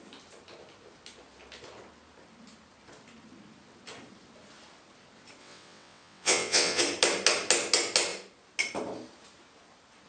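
A hand wrench working the lower mounting bolt of a Kreidler moped's rear shock absorber: faint knocks of handling, then, about six seconds in, a quick even run of about ten loud metallic clicks lasting some two seconds, followed by one or two more.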